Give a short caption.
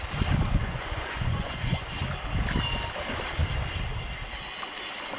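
Water rushing and splashing along the wooden hull of an outrigger sailing canoe under way.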